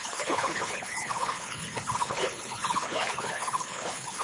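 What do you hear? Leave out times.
Wild animal calls: short, high chattering notes repeated many times, often in quick runs of three or four.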